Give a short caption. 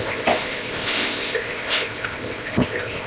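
Pork belly, garlic and chilli peppers sizzling on a hot griddle pan, a steady hiss broken by a few sharp taps and clicks.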